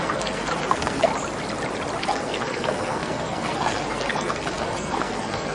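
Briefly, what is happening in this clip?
River rapids rushing over rocks: a steady, dense wash of churning water with small splashes crackling through it.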